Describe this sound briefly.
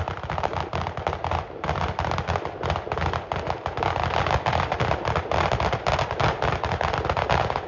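Sicilian ground firecracker battery going off as a rapid, continuous chain of bangs.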